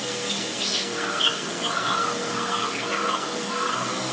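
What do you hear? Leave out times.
Songbirds chirping faintly.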